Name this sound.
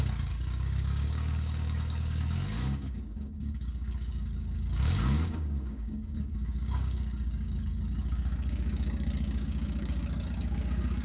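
car engine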